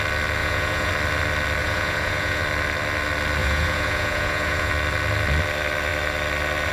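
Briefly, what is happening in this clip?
Paramotor engine running steadily in flight, a constant drone that does not change, with wind noise buffeting the microphone.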